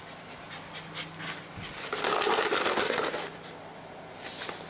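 Siberian husky puppy panting, with scattered light clicks and a louder burst of noise for about a second near the middle.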